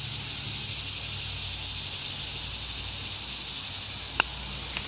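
A putter striking a golf ball once, a sharp click about four seconds in, followed by a fainter tick half a second later. Under it runs a steady high hiss of insects.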